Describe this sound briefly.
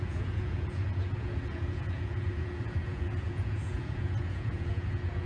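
Boeing airliner's jet engines at taxi power heard from inside the cabin: a steady low rumble with a constant hum and a faint high whine.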